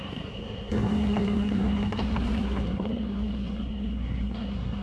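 Suzuki Jimny running at low speed on gravel: a steady engine hum that gets louder about a second in, with scattered crunches and ticks from the tyres on the stones.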